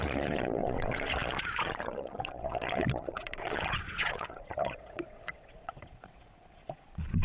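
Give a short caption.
Water rushing against a wakeboard-mounted GoPro housing while the board is moving, a loud steady rush with a deep rumble.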